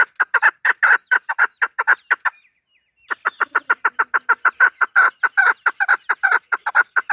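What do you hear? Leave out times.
Chukar partridge calling.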